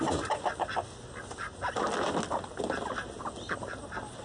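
Chickens clucking around the feet, in short irregular calls, with the rustle of a woven feed bag being picked up.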